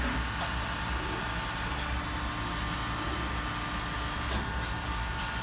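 Steady hum of a 1996 Trumpf TrumaBend V85 CNC hydraulic press brake running idle, its hydraulic pump on, with several steady tones over a low rumble. A faint click comes about four and a half seconds in, as one of the tones stops.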